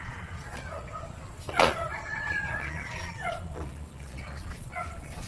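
A rooster crowing, one long call lasting about two seconds, that begins right after a sharp click about one and a half seconds in.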